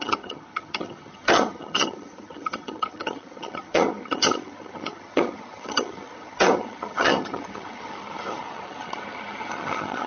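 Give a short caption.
Irregular sharp metal clanks and taps of hammer work on a mower part held in a vise.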